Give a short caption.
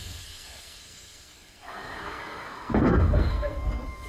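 Keisei 3000-series electric train standing at a station platform.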